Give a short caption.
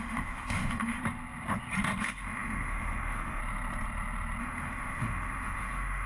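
Steady running drone of a Dodge pickup's Cummins turbo-diesel inline-six while driving.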